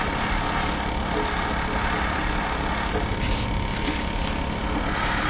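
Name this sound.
airbrush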